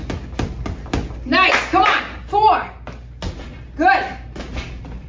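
Boxing gloves striking a heavy punching bag in a fast run of punches, about four hits a second at first, then a few more spaced-out hits. Short bursts of voice come between the later hits.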